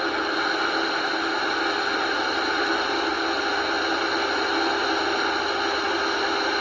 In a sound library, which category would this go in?
Sound effects > Objects / House appliances